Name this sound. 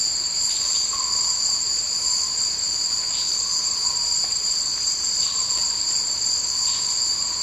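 insects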